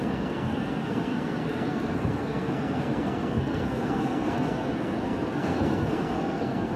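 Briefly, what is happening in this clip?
New York City subway train leaving a station: a two-note falling door chime.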